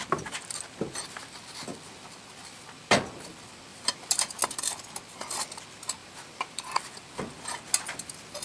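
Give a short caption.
Metal molding flask being lifted apart and a freshly poured aluminum casting pulled from the sand with tongs: irregular metal knocks, clinks and scrapes.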